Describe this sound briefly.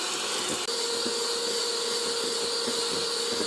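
Electric hand mixer running steadily, its beaters whisking egg yolks and sugar in a stainless steel bowl. A steady motor whine.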